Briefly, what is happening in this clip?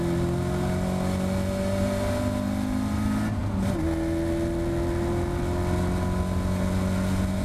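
A Caterham Seven race car's engine heard from its open cockpit, pulling hard under acceleration with its pitch rising steadily.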